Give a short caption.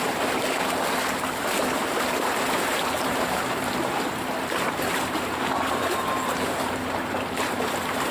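Small lake waves lapping and splashing over a steady wash of moving water.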